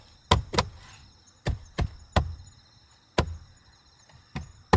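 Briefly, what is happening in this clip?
Wooden boards of a DIY table and shelf being handled and set in place.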